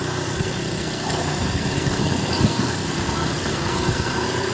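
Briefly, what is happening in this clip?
Small Kubota compact tractor's diesel engine running steadily as it drives, towing a trailer.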